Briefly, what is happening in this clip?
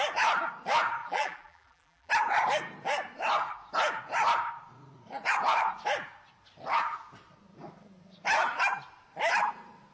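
A dog barking over and over, in quick runs of several barks with short pauses between runs.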